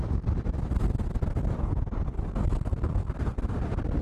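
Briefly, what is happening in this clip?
Gale-force wind of around 45 knots buffeting the microphone on a sailing yacht beating hard to windward, a loud, rough rumble, mixed with the rush of water and spray off the bow.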